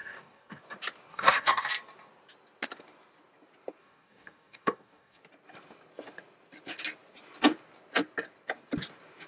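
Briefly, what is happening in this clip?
Plastic retaining clips in a wheel-well fender liner being worked loose with a clip removal tool.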